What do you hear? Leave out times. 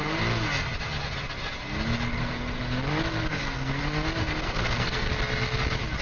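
Can-Am Maverick X3 side-by-side's turbocharged three-cylinder engine, heard from the cockpit, revving up and falling back again and again under the throttle while driven over sand, with rushing wind and dirt noise underneath.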